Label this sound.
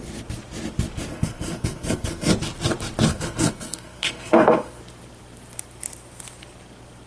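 knife cutting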